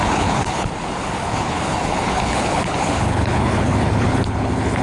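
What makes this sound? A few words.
vehicle engine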